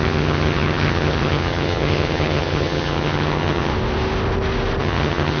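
Aprilia motorcycle accelerating at speed, its engine note climbing slowly under heavy wind rush on the helmet or bike-mounted microphone, then easing off about five seconds in.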